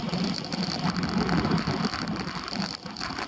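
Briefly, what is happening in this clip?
Road bike being ridden on asphalt, heard from a handlebar-mounted camera.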